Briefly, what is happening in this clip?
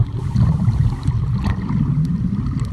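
Underwater sound picked up by a submerged camera: a muffled low rumble of moving water, swelling and easing, with scattered sharp clicks throughout.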